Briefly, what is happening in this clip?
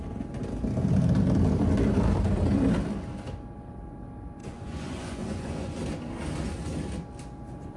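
Box cutter slicing through packing tape and scraping along the top seams of a large cardboard shipping box.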